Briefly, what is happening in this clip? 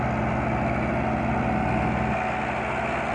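Two tractor diesel engines, an Al-Ghazi and a Massey Ferguson 385, working hard under heavy load while hauling a heavily loaded sugarcane trailer.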